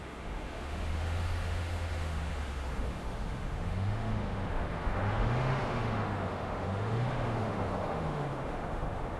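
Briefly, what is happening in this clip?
A car driving along a snowy street and pulling up, over a steady hiss of wind and blowing snow, with a low hum and a slow rising-and-falling low tone.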